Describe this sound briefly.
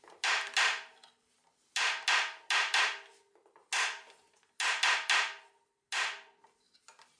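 Steel bottom bracket press being wound tight: its metal T-handles clank against the press with each turn, about a dozen sharp, ringing metallic knocks at irregular intervals, as the one-piece bottom bracket is pressed home into the frame's shell.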